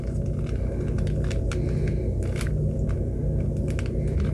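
Rapid, irregular plastic clicks and clacks of a Moyu GEO Cube's layers being turned by hand in quick succession while an algorithm is run.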